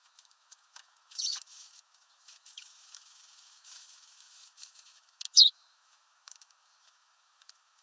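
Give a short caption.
Eurasian tree sparrows pecking at sunflower seeds on a feeder tray: scattered light taps and clicks.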